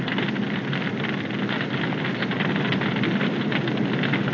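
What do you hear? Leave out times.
Large room fire of burning polyurethane-foam furniture, out of control: a dense, steady rush with crackling throughout.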